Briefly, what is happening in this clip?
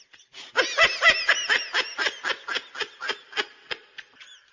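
High-pitched laughter: a long run of quick 'ha-ha' pulses, a short break.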